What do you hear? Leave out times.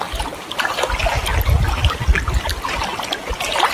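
Small lake waves lapping and splashing softly and irregularly.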